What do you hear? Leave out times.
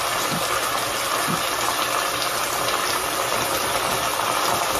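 Sliced sweet onion and thin Steak-umm beef sizzling steadily in a skillet over medium heat.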